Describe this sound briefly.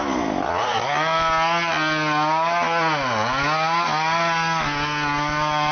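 Chainsaw engine running, its pitch repeatedly dropping and recovering as it is revved and loaded, the sound of a saw cutting up a fallen tree.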